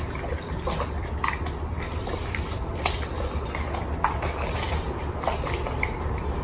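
A large dog eating raw meat and licking its plate: faint wet chewing and licking with scattered small clicks.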